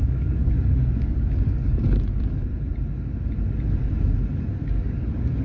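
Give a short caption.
Road and engine noise inside a moving car's cabin: a steady low rumble.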